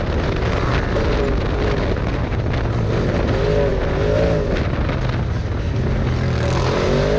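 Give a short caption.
Polaris RZR side-by-side's engine running at speed.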